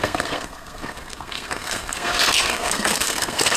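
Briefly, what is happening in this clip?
Waterlogged bicycles being dragged out of a river and up over a concrete bank: scattered clanks and knocks of metal frames.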